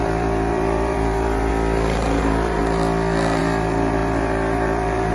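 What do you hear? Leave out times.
Small electric motor and fan of a homemade plastic-bottle vacuum cleaner running at a steady speed with a constant whine.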